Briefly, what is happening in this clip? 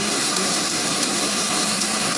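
Electric stand mixer whisking egg whites and sugar into meringue, its motor and balloon whisk running steadily in a steel bowl.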